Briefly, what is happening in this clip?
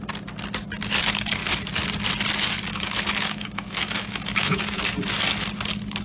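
Thin plastic inner bag of a boxed cake mix crinkling and rustling as it is handled and shaken, with the dry mix poured out of it into a plastic bowl.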